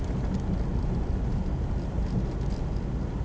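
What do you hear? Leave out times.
Car driving slowly, its engine and tyres making a steady low rumble heard from inside the cabin, with a few faint light clicks.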